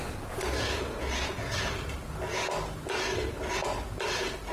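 Metal-cased TIG welding foot pedal being pressed and released under a shoe, giving several light clicks and knocks over a steady background hiss.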